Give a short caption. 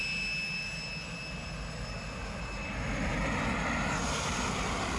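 Walter M701C-500 centrifugal-flow turbojet running steadily on a test stand: a loud roar with a high, steady compressor whine.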